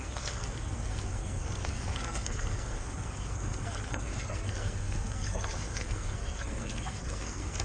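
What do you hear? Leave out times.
Wind rumbling on the camera microphone over quiet lakeside ambience.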